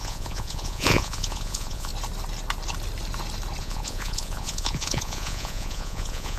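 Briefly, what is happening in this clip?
Dogs licking and lapping ice cream from a plastic cup: a run of small, irregular wet tongue clicks over a steady low hum.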